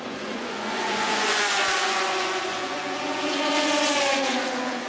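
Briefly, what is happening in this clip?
Endurance-racing sports cars passing one after another at full speed, about five in all, each engine note dropping in pitch as the car goes by.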